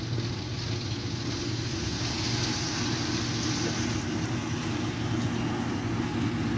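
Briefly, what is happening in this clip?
Heavy diesel engines running steadily: a KamAZ dump truck and a Don-680M forage harvester chopping grass into a truck beside it, heard as a continuous low drone.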